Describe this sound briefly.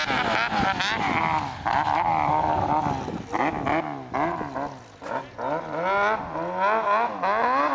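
Snowmobile engine revving up and down over and over.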